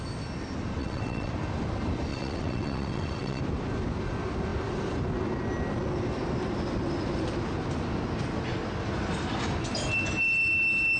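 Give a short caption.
Freight train of tank cars rolling past with a continuous rumble of wheels on rail, broken by several high-pitched steel wheel squeals.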